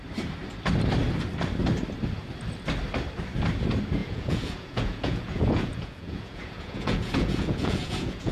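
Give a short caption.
Narrow-gauge train carriage running along the track, heard from an open window: a steady rattle and the clickety-clack of wheels over rail joints, swelling louder at irregular moments.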